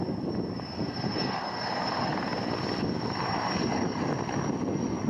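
Erickson S-64E Air-Crane heavy-lift helicopter in flight, a steady rotor and engine drone with a thin, steady high whine over it.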